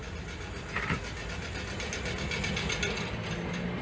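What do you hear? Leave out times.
South Western Railway suburban electric multiple unit pulling away from the platform: a steady low hum of motors and wheels on rail that slowly grows louder.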